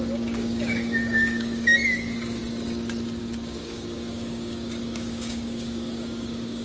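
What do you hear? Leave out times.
Hydraulic scrap-metal baler running, its hydraulic power unit giving a steady hum while the ram pushes out a bale of compressed metal turnings.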